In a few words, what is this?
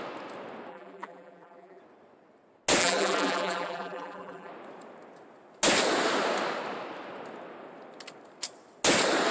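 revolver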